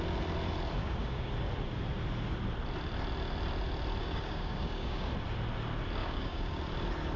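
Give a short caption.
Honda Super Cub C125's air-cooled single-cylinder four-stroke engine and exhaust running while riding, with a steady rush of road and wind noise.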